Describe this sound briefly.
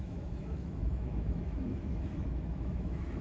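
Toronto subway car on Line 2 heard from inside, running through the tunnel: a steady rumble of wheels and running gear that grows gradually louder as the train gathers speed.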